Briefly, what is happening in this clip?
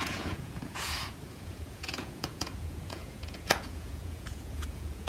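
A faint page turn of a hardcover picture book.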